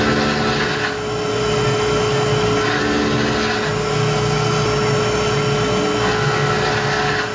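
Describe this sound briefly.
Tormach PCNC 1100 CNC mill's spindle running steadily with a half-inch end mill cutting an aluminum pocket under flood coolant. The steady whine carries a hiss of cutting and coolant that swells several times as the tool bites harder into the metal.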